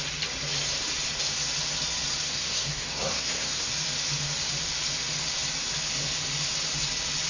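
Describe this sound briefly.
Kitchen faucet running steadily into a stainless steel sink. The stream splashes over hands and puffer fish pieces being rinsed under it.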